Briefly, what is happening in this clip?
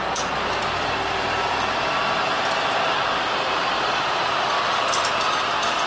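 Steady rushing background noise.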